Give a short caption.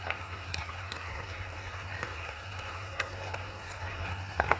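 Eating sounds: chewing and light clicks of chopsticks and wooden spoons against plastic takeout containers.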